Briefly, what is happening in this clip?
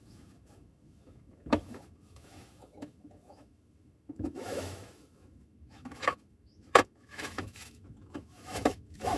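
Hard plastic armrest console box being handled and seated between the car seats: a series of sharp clicks and knocks as the box is pressed into place and its hinged lid is opened and shut.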